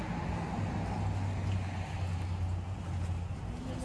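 Motor vehicle engine running with a steady low hum, strongest through the middle, over outdoor traffic noise.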